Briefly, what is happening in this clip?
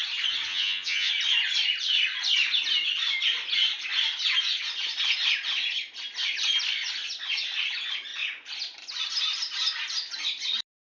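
A flock of birds calling continuously, many calls overlapping.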